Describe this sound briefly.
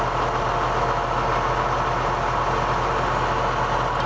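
1981 White 2-105 tractor's diesel engine idling steadily.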